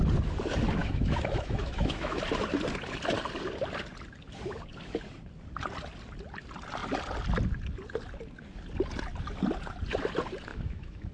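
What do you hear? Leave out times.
Flowing creek water gurgling and splashing, with wind noise on the microphone.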